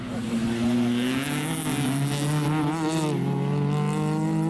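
Several race-car engines running hard through a corner, their pitches sliding up and down with gear changes and throttle. A warbling squeal comes in around the middle, and one engine's pitch climbs near the end as it accelerates away.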